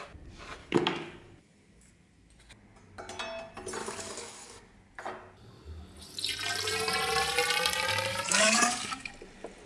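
Rust remover liquid poured from a bottle into a narrow steel tube holding a knife blade, the pour's pitch rising steadily as the tube fills. Before the pour there is a sharp knock about half a second in, along with handling noise.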